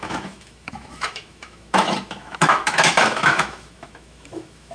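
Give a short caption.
Plastic food processor lid with its feed tube being fitted onto the bowl and set in place: clattering and knocking of hard plastic in several bursts with short pauses between them.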